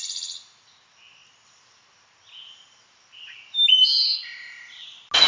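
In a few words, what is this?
creek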